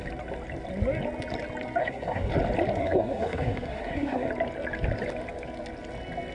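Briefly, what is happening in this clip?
Muffled underwater gurgling and bubbling, air escaping from a Sea Trek surface-fed walking helmet, with irregular low thumps scattered through.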